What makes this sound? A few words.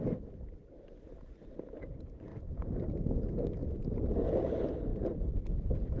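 wind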